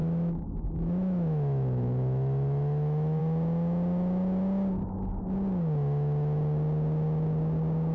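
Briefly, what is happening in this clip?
Acura TL's V6 engine under hard acceleration, warmed up, its note climbing steadily through the gears.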